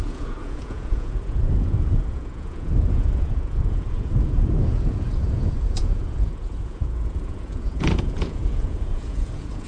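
Low, fluttering rumble of wind on the microphone and tyres on a moving bicycle, with a sharp click about five and a half seconds in and a short knock about two seconds later.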